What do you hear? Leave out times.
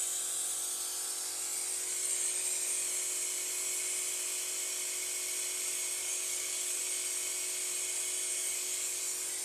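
Steady mechanical whine with a high hiss and a few steady tones, from a car's engine bay while carbon-cleaning fluid is fed into the engine through a hose from a hanging canister.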